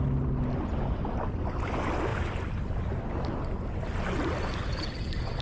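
Wind buffeting the microphone over water sloshing against the river bank, swelling in gusts. Near the end a spinning reel's handle is turned, giving a thin whine with evenly spaced ticks.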